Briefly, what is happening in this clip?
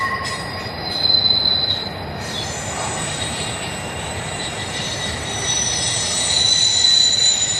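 Intermodal freight train of container and trailer cars rolling past, the wheels squealing in several high-pitched tones that shift and fade in and out over the steady rumble of the cars.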